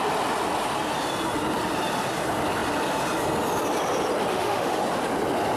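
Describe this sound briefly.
Horn of an Amtrak GE P42DC Genesis locomotive sounding the grade-crossing signal as the train approaches: long, long, short, long.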